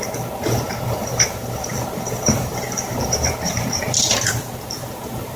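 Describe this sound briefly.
Wet chewing and mouth sounds of a person eating pizza and chicken wings, with scattered small smacks and clicks over a low steady hum.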